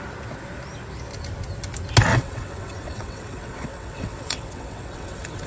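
A metal hive tool knocking once, sharply and loudly, on a wooden beehive about two seconds in, followed by a few faint light taps.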